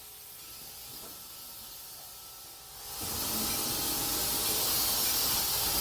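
Steady hiss of laboratory room ambience fading up about two and a half seconds in, after a faint steady hum.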